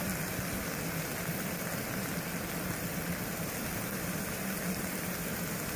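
Steak and mushrooms sizzling in a frying pan on a gas canister stove: a steady hiss that keeps an even level throughout.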